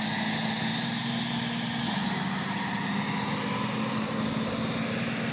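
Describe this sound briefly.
Heavy diesel machinery running steadily: a deep, constant engine drone with a higher whine that rises and falls several times.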